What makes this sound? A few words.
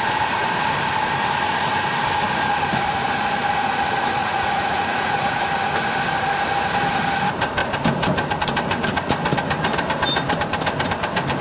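steam locomotive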